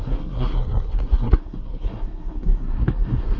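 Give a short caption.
Wind buffeting the GoPro's microphone while a snowboard slides and scrapes over firm snow, with short irregular scrapes and knocks as the board carves turns.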